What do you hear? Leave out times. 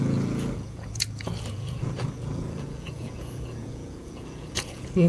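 A man eating with his mouth full.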